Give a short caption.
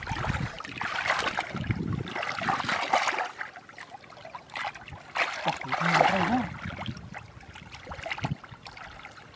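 Hands groping and sloshing through shallow muddy water, with splashing and trickling that swells in bursts as the arms move.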